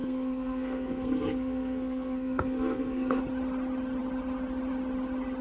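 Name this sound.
hum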